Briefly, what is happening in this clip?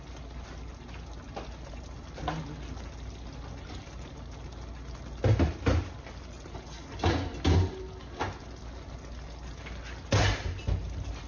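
Short rib braise bubbling in a large non-stick pan, with several sharp pops scattered through.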